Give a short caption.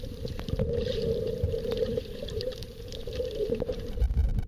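Muffled underwater noise picked up by a camera held underwater: a low, churning rumble of water with a wavering hum and scattered sharp clicks.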